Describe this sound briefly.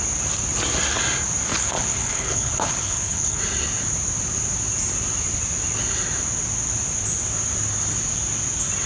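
A steady, high-pitched drone of insects in the background.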